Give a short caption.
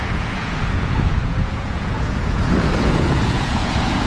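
Wind buffeting the binaural microphones over a steady hiss of rain.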